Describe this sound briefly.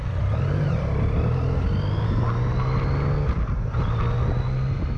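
Motorcycle engine running at low speed.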